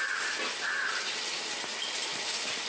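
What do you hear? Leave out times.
Thick tamarind-ginger pickle mixture sizzling and bubbling in a non-stick frying pan, reduced nearly to its thick finish.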